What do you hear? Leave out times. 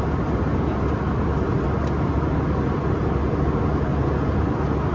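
Steady cabin noise inside an Airbus A319 airliner in flight: an even, unbroken drone of engines and airflow, mostly low in pitch.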